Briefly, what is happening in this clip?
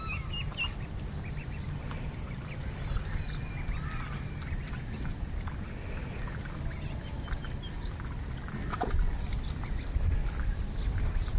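Ducklings peeping faintly now and then, in short high chirps.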